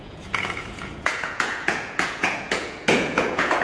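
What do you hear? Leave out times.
Mivi Play Bluetooth speaker tumbling down granite stairs.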